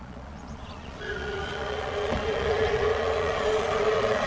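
CP 2816 Empress, a 4-6-4 Hudson steam locomotive, blowing its chime steam whistle: one long blast of several notes at once, starting about a second in and held.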